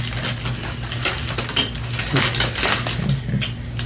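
Aluminium foil crinkling and crackling as it is peeled by hand off grilled turkey legs: a run of short, irregular crackles, with sharper ones at the start and about two seconds in, over a low steady hum.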